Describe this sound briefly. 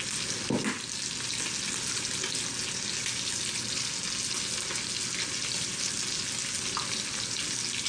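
Chopped bacon frying in a pan: a steady crackling sizzle with scattered pops as it cooks toward crisp.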